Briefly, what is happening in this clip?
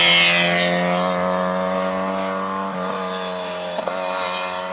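Volkswagen Golf Mk2 rally car's engine pulling hard, its note slowly dropping and fading as the car drives away along the stage.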